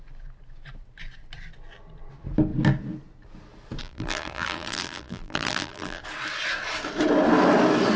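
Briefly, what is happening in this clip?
Light clicks and small clatters of a plastic 3D-printer print head housing and its screws being handled and fitted together.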